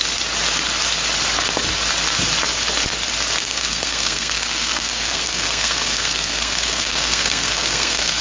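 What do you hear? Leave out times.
T-bone steak sizzling on a charcoal grill over open flame: a steady hiss with scattered pops and crackles.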